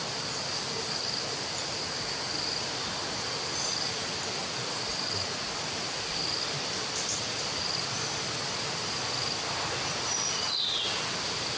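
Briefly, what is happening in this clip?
Insects chirring in a steady high-pitched drone.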